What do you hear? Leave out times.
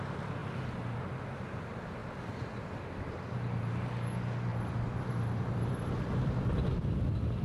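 Snowstorm wind buffeting the microphone, with a vehicle engine humming steadily underneath.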